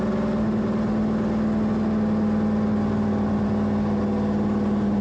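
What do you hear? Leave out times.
Turbocharged 5.3 L LS V8 in a 1987 Chevy S10 held at high revs on the two-step launch limiter, running loud at one steady pitch.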